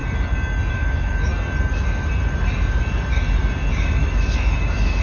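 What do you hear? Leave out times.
Distant approaching freight train: a low, steady rumble with faint steady high tones above it.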